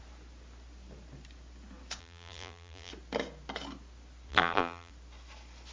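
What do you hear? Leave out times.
Short knocks and clicks of hard plastic as the hydrogen water bottle's cap is taken off and the bottle and a small sample vial are handled on the table.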